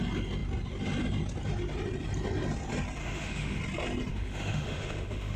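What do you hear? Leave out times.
Steady engine hum and road noise heard from inside a moving vehicle's cabin.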